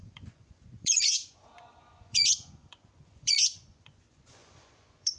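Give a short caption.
Fischer's lovebird calling.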